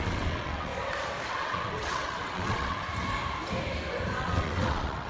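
A basketball being dribbled on a gym floor, thumping repeatedly at an uneven pace, over steady crowd noise in the gym.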